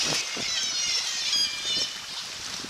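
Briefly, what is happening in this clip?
Water splashing and slapping around a sea kayak as it is paddled, with wind on the microphone.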